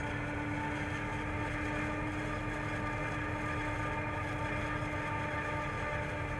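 New Holland FR 9080 self-propelled forage harvester running under load while chopping sorghum, a steady heavy mechanical drone with a constant whine. The tractor pulling the trailer alongside runs with it.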